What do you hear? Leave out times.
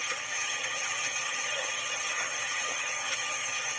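Magic Bullet blender motor running steadily, blending soaked almonds with water into almond milk.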